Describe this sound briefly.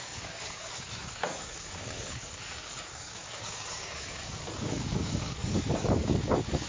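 A self-serve car wash foam brush sprays with a steady hiss.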